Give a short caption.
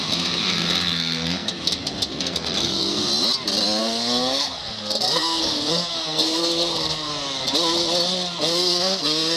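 Kawasaki KX125's 125 cc two-stroke single-cylinder engine revving hard while racing, its pitch climbing and dropping over and over as the rider accelerates, shifts and chops the throttle, with a few brief drops in loudness. A steady rush of wind runs over it.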